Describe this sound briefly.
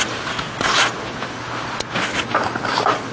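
Handling noise from a handheld camera with a magnifying lens held to it: irregular rubbing and scratching.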